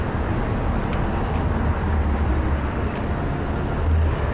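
Steady low rumble of a bass boat moving slowly on the water, with motor and wind noise and no distinct engine note; the rumble swells now and then.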